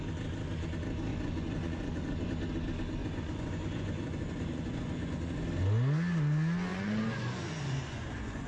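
Yamaha Enticer snowmobile's two-stroke engine idling steadily. About five and a half seconds in it is revved up twice in quick succession, the pitch climbing, dipping and climbing again, then dropping back to idle.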